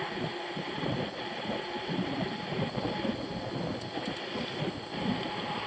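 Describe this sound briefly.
Mountain bike coasting fast down a paved highway at about 45 mph: rushing wind and tyre rumble on the asphalt, with frequent irregular rattles and knocks from the bike and camera.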